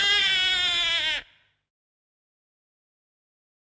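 A baby crying: one wailing cry about a second and a half long that cuts off suddenly.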